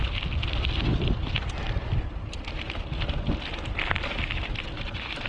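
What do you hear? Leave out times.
Wind buffeting the microphone of a moving camera, a rumble that swells and fades, with steady crackling from rolling or stepping over gravel and rough concrete paving.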